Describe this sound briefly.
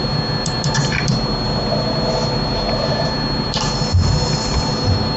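Scattered clicks of a computer mouse and keyboard, some in quick clusters of two or three.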